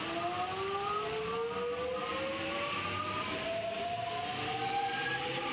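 Metro Trains Melbourne X'trapolis 100 electric train accelerating past, its traction motor whine made of several tones rising steadily in pitch together.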